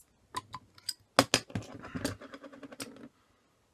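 Crown cap being prised off a beer bottle with a bottle opener: a few sharp metallic clicks and snaps, then about a second and a half of fizzing hiss that stops suddenly.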